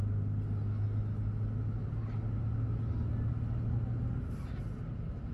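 Mercedes-Benz OM936LA Bluetec 6 six-cylinder diesel of a stationary O500U city bus idling, a steady low drone that eases off about four and a half seconds in.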